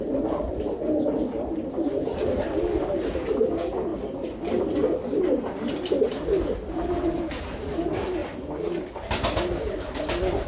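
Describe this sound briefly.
A flock of Alföldi-Körösi tumbler pigeons cooing, many low coos overlapping continuously.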